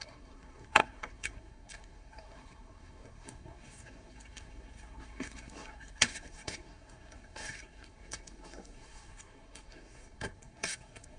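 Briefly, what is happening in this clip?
Eating utensils clinking and scraping against a plate at irregular intervals, a few of the clinks sharp and loud, over a low steady hum.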